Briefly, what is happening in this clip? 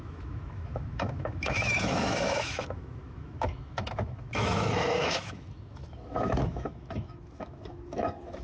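Hand-tool work on metal antenna parts: irregular clanks, clicks and knocks.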